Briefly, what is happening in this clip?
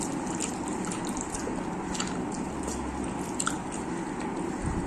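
Close-miked eating with the hands: many short, wet, irregular smacking clicks of chewing, and rice being squished and mixed by fingers on a steel plate, over a steady low hum.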